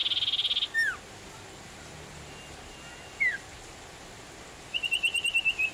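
Sirtu songbird calling: a fast buzzy trill, then two short falling whistles, then a quick run of about ten high notes ending in a falling slur, over a steady background hiss.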